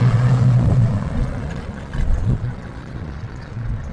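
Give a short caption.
1979 Chevrolet Malibu's engine running as the car is driven, much of it heard from inside the cabin.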